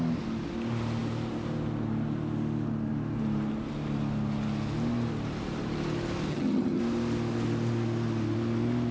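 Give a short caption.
Sea-Doo jet ski engine running under way.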